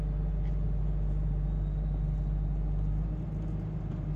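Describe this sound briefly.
Diesel engine of a Sunward rotary piling rig running steadily: a loud, even low drone.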